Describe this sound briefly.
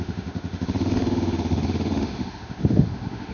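Motorcycle engine running, growing louder in several stretches as the rider pulls away and rides off, with quieter running in between. Each louder stretch is the clutch being let out with light throttle at the clutch's engagement point.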